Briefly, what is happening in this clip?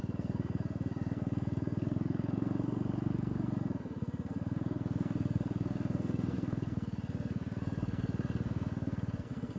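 Motorcycle engine running steadily while riding, heard from the bike itself; its deep note dips briefly a few times.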